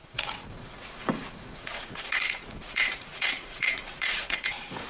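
A series of sharp clicks, about two a second, quickening into a fast run of clicks near the end, with a brief falling squeak a little over half a second in.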